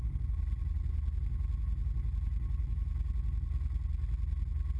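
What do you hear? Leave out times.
ATV engine idling steadily while the machine stands still, a low even drone with no revving.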